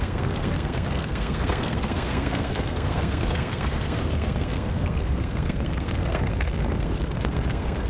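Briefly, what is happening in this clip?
A large fire burning through timber, bamboo and sheet-metal kiosks: a steady low rumble with constant crackling.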